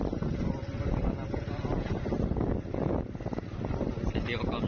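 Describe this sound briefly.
Motorcycle engine running while riding over a rough, potholed road, with irregular knocks and rumble from the bumps.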